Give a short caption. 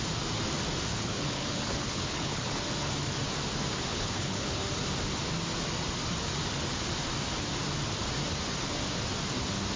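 Grotto Falls, a waterfall pouring down onto rock into a pool.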